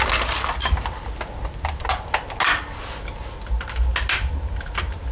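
A string of sharp plastic clicks and knocks from handling a handheld ear (tympanic) thermometer and its holder on a vital-signs monitor. The loudest click comes about halfway through and another strong one shortly after.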